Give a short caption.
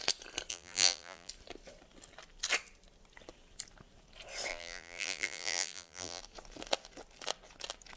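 A person eating marinated raw blue crab: crunching and biting through shell and legs, and chewing, with sharp cracks and clicks throughout.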